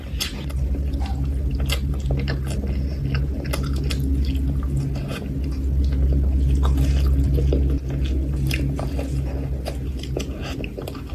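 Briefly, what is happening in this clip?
Close-up eating sounds: wet chewing and smacking of soft liver curry and rice eaten by hand, with crunchy bites of raw cucumber, many small clicks over a low steady hum.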